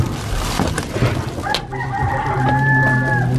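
A rooster crows once, one long held call of about a second and a half starting about halfway through. Just before it comes a single sharp tap.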